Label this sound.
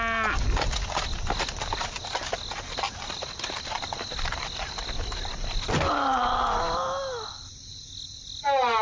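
livestock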